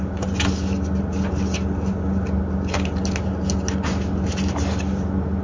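Stiff white card packaging insert crackling and scraping as an earbud is pried out of it, with scattered small clicks over a steady low hum.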